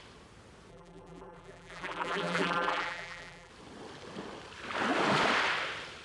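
Sea waves washing, a steady rush of water that swells loudly twice, about three seconds apart, then fades away.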